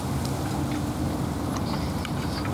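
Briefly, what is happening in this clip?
Open-field ambience: a steady low hum.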